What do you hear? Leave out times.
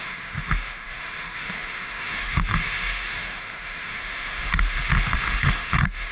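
Skis sliding and scraping over packed snow in a steady hiss, heard from a body-worn camera.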